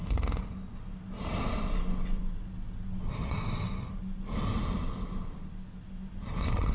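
A man breathing slowly and heavily while dozing back off to sleep, with about five deep breaths in and out spaced a second or two apart.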